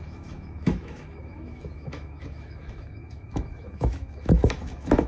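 A few sharp knocks and taps on cardboard boxes, sparse at first, then coming closer together and louder over the last two seconds, over a faint low hum.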